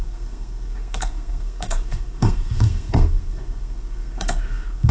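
About eight irregular, sharp clicks of a computer mouse, the loudest a little past the middle, over a faint steady low hum.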